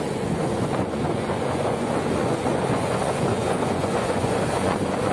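A vehicle travelling along a road: a steady rush of engine and road noise, with wind blowing on the microphone.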